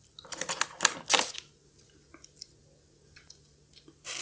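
Close-up crunching of a crispy curly fry being bitten and chewed: a quick cluster of crisp crunches from about half a second in, then scattered quieter chewing clicks. There is a short rush of noise near the end.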